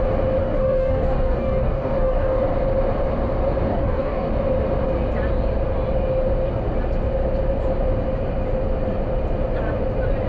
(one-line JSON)
{"title": "Taipei, Taiwan - Take the MRT", "date": "2012-12-07 17:00:00", "latitude": "25.02", "longitude": "121.52", "altitude": "14", "timezone": "Asia/Taipei"}